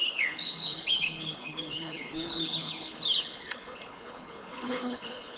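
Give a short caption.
Several Eurasian blackcaps singing at once: a fast, varied warbling of short chirps and glides that overlap almost without a break.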